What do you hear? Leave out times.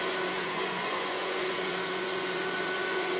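Comfyer 2-in-1 cordless stick vacuum running on its lower suction setting as it is pushed over a rug.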